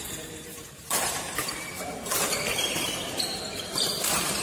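Badminton racket strikes on a shuttlecock during a doubles rally: three sharp hits, one to two seconds apart. Short high squeaks of shoes on the court come between the later hits.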